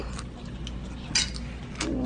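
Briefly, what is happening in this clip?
A child chewing a mouthful of lettuce: scattered crisp clicks and wet mouth sounds.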